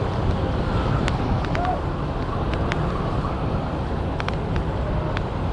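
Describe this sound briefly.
Steady engine and road noise of a moving vehicle, with wind on the microphone.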